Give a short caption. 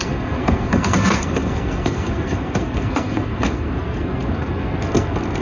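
Scattered sharp clicks and light clinks of small hard toys being picked up, turned over and set down, about a dozen at irregular intervals, over a steady low background noise.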